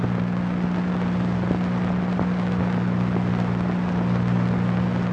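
Steady low hum over an even hiss, with a few faint scattered clicks: the background noise of an old film soundtrack.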